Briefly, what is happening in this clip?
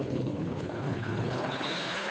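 Mini WRC rally car's turbocharged 1.6-litre four-cylinder engine revving hard, its pitch climbing and dropping again and again as it accelerates and shifts gear. Three separate passes are cut together.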